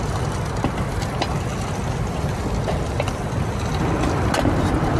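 A few sharp metal clicks and clinks from a hinged hot-sandwich pan and its handle clip being handled. The loudest comes near the end and rings briefly. Under them runs a steady low rushing noise.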